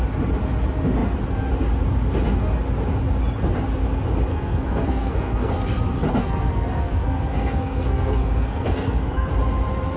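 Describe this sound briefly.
A train running, heard from inside the passenger car: a steady rumble with the wheels ticking over the rail joints.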